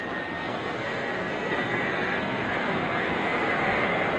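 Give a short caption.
Jet airliner's engines passing.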